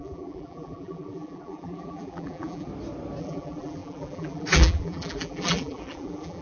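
Wooden interior cabin door opened by its lever handle: one loud latch-and-door knock a little under four and a half seconds in, then a smaller knock about a second later.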